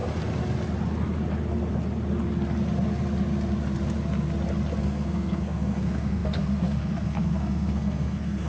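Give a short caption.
Diesel engine of a loaded logging truck running steadily under load as it crawls along.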